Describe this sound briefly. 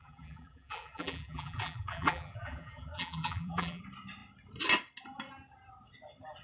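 A puppy eating cooked rice from a plastic tray: irregular clusters of sharp clicks and knocks from its chewing and from its muzzle against the tray.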